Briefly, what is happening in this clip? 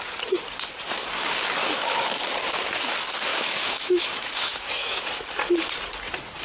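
Dry sticks and twigs snapping and cracking: many sharp snaps scattered throughout.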